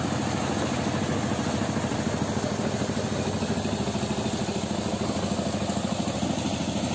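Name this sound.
engine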